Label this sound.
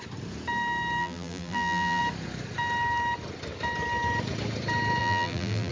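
level crossing alarm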